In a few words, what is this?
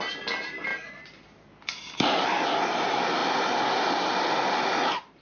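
heat gun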